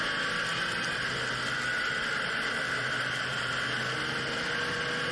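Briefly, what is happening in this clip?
Jeep Wrangler Rubicon's 3.6-litre V6 running under load as it drives over sand dunes, heard from low under the front suspension: a steady engine note under a constant rush of noise.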